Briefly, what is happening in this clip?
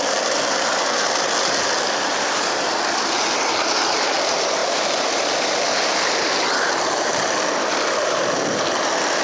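Skateboard wheels rolling over asphalt, a steady, unbroken rolling noise heard from on the moving board.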